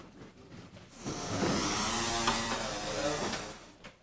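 Wooden chairs dragged and scraping on a wooden stage floor as two people sit down at desks. The sound is a continuous squealing scrape of about two and a half seconds, starting a little over a second in.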